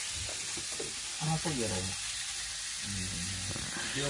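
Thin slices of meat sizzling steadily on a grill pan over a portable gas stove.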